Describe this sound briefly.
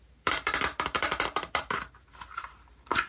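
Close-miked crackling of slime and its ingredients being pressed and worked by hand: quick runs of small clicks and pops.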